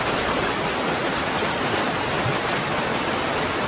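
Fast river rapids rushing, a steady full water noise.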